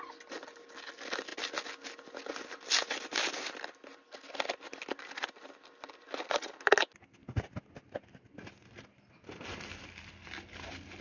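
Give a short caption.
Bubble-wrap packaging crinkling and rustling as a parcel is unwrapped by hand, with irregular crackles and the handling of a cardboard box.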